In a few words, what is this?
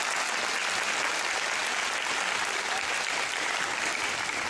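crowd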